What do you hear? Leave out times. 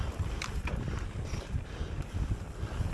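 Riding noise from a mountain bike descending a dirt and gravel trail: wind buffeting the microphone over the rumble of tyres rolling on the gravel.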